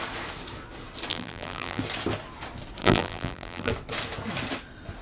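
Cardboard box flaps being pulled open and brown kraft packing paper inside rustling and crinkling, in an irregular series of scrapes and crackles, the sharpest about three seconds in.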